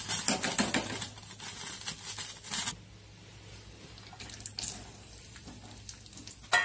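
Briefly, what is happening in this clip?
Dry coconut pieces frying in ghee in a small iron pan.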